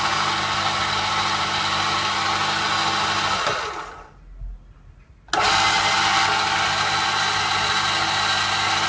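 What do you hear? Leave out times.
Emco Compact 5 lathe's electric motor and spindle drive running with a steady hum and whir.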